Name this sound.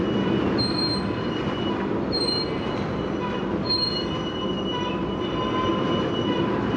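freight train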